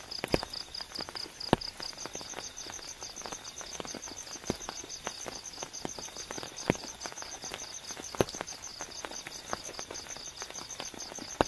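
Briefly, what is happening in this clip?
Night insects trilling in a steady, fast-pulsing high drone.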